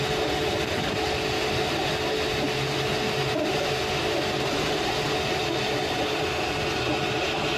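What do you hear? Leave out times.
Anycubic Kobra Max 3D printer running mid-print: a steady fan hiss over a steady hum.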